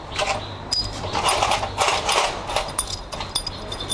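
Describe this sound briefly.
Hand tools and metal engine parts clinking and scraping in irregular short bursts, busiest in the first three-quarters, with a sharp metal click late on.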